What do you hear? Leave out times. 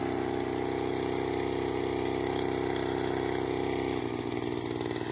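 Small engine of a Tanos motorised backpack sprayer running at a steady speed while spraying herbicide through its hand lance.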